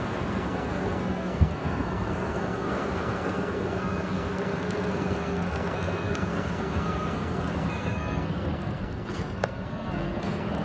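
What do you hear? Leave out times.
John Deere 544H wheel loader's diesel engine running steadily as it works snow, with short reversing-alarm beeps at times.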